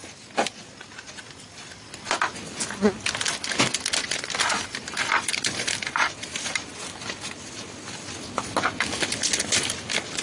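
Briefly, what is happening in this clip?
Plastic courier mailer being cut with scissors and crinkled, torn and unwrapped by hand, with scattered rustles and a few knocks on the table.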